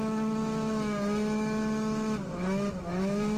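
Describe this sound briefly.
Arctic Cat Wildcat XX race UTV engine at high revs, heard from inside the cockpit. It holds a steady high pitch for long stretches.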